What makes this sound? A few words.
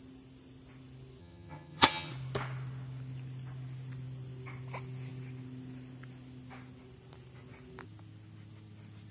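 crossbow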